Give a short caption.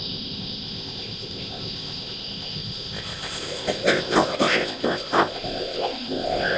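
Steady high chorus of insects.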